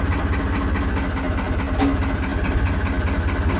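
Tractor diesel engine running steadily at low revs, pulling a trolley loaded with paddy sheaves, with one short clank about halfway through.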